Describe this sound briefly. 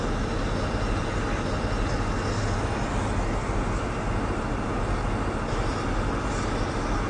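Truck-mounted airfield ground power unit running steadily, supplying power to the parked jet through its cable: a constant low engine drone with a faint steady high whine above it.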